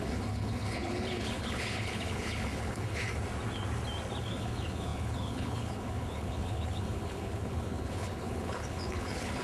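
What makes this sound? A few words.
outdoor ambience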